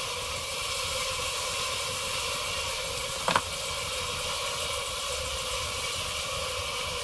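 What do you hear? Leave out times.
A steady hum throughout, with two short knocks as a knife cuts honeycomb out of a wall hive.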